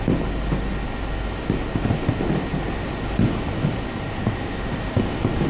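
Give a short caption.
Distant aerial firework shells bursting: irregular sharp booms and pops.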